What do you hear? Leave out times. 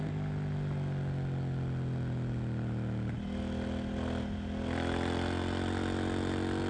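KTM Duke 790's parallel-twin engine through a Leo Vince exhaust, ridden hard: several pulls rising in pitch, each broken by a brief cut at the gear change, with the pitch falling away between them as it slows down.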